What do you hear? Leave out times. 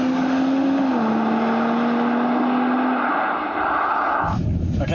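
A car driving along the road outside.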